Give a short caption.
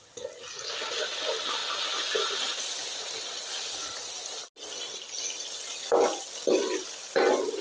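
Onions and tomatoes frying in oil in a steel pan.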